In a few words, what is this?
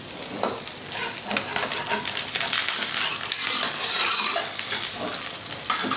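spatula on wok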